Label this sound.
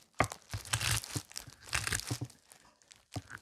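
tearing kimchi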